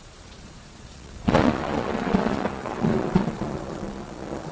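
A thunderclap that cracks suddenly about one and a half seconds in and rumbles on for a couple of seconds, swelling again briefly before it fades, over steady rain.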